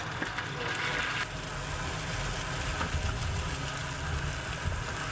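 Water poured into a hot wok of braising yellow croaker, sizzling and hissing until about a second in, then the liquid boiling steadily over the gas flame.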